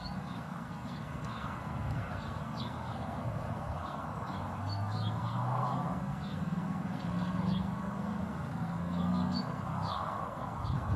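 A ridden horse's hooves thudding dully on grass turf, loudest near the end as the horse comes close. Small birds chirp in quick short notes throughout, and a low hum rises in steps through the middle.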